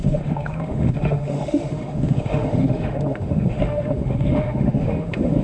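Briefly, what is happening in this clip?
Underwater sound of scuba divers breathing through regulators.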